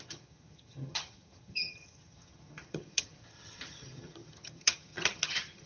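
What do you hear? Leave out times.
Yu-Gi-Oh trading cards being handled and laid down on rubber playmats.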